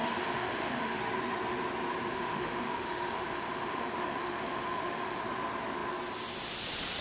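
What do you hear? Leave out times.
An automated log-milling machine running.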